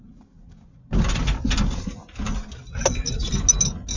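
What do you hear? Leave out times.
Rattling, clinking and knocking inside a car's cabin over a low road rumble as it drives a rough, patchy road.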